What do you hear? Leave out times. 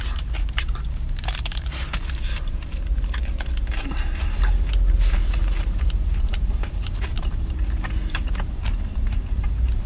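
Close chewing and crunching of a chocolate-coated ice cream bar with a crunchy topping: irregular crisp crackles over a steady low rumble.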